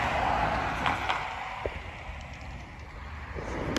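A small SUV (a Jeep Patriot) driving past on the street, its tyre and engine noise fading away over the first two seconds and leaving a low, quiet street background.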